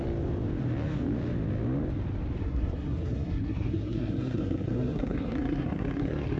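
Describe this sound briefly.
Dirt bike engine running on a trail ride, its revs rising and falling over and over with the throttle and gear changes.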